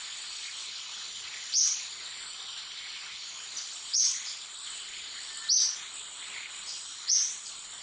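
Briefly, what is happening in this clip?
Forest ambience.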